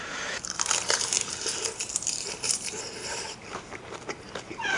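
Close-miked chewing of a mouthful of kimchi fried rice topped with crisp roasted seaweed: dense, irregular crackly crunching.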